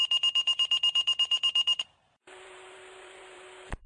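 Fire-department voice pager (Motorola Minitor) sounding its alert: a fast train of high beeps, about nine a second, for two seconds, signalling an incoming dispatch. The radio channel then opens with a steady hiss and low hum for about a second and a half, cut off by a sharp click, with a second click near the end.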